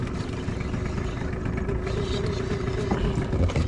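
Boat engine running steadily, a constant hum over low rumbling noise.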